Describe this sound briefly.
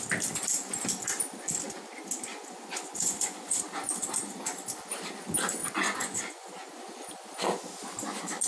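Two small dogs playing with a rope toy, mouthing and tugging at it: quiet, irregular scuffling and clicking, with soft dog noises now and then.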